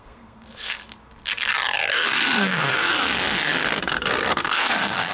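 Blue protective plastic film being peeled off the lens of a new 30-inch LED light bar: a loud scraping, crackling peel, starting about one and a half seconds in and lasting some four seconds, with squeaky tones that slide down in pitch.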